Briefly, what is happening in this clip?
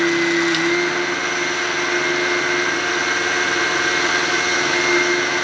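Electric mixer grinder running steadily under a liquid load, blending oil, eggs and water.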